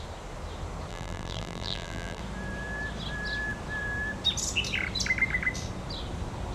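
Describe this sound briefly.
Common nightingale singing: varied phrases separated by short pauses.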